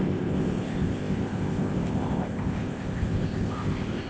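Mitsubishi Pajero SUV's engine running at low revs as it crawls over rough, rocky off-road ground, with a steady low rumble.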